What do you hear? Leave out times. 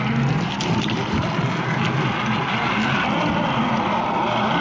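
Radio-controlled 6x6 scale truck driving through mud: its electric motor and gearbox whine steadily as the tyres churn.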